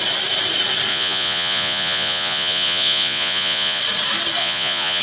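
Large vertical band saw ripping lengthwise through a log, the blade cutting with a steady, high-pitched hiss.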